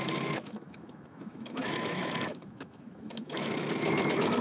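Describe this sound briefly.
Electric sewing machine stitching through knit fabric and twill tape in three runs.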